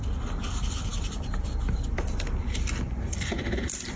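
Marker tip scratching and rubbing on paper as small circles on a savings-challenge sheet are coloured in, with light clicks. About four seconds in there is one sharp, bright clink, a euro coin being moved on the page.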